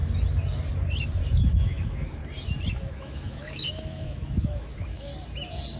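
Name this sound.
birds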